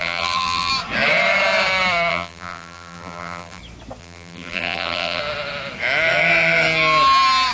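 Sheep bleating, about six long bleats one after another, the loudest about one and a half seconds in and again about six and a half seconds in.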